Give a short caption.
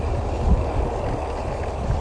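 Mountain bike rolling along a dirt forest trail: a steady rumble of tyres on the ground and rattle from the bike, with a few sharp knocks as it rides over bumps.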